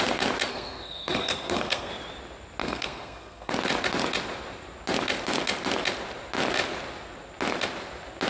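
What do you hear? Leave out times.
Aerial sky-shot fireworks from a multi-shot battery bursting overhead.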